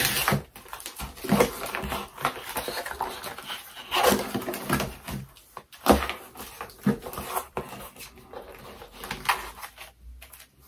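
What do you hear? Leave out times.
A mail-order parcel's packaging being handled and opened by hand.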